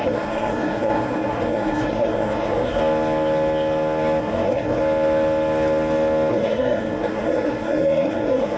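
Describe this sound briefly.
Airbus A320 jet engine at climb power just after takeoff, heard inside the cabin from a window seat beside the engine. It is a loud, steady drone of many held humming tones over a low rumble.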